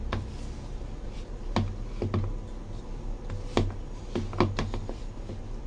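Irregular sharp clicks and light knocks, about seven, as hands knead sticky pumpkin and glutinous rice flour dough in a ceramic bowl, with hand and bowl tapping against the bowl rim and the counter, over a faint low hum.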